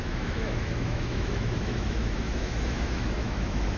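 Steady low rumble of road traffic along a city street.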